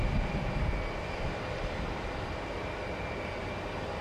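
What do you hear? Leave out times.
A Boeing 757's twin jet engines at climb power as it climbs out overhead after takeoff.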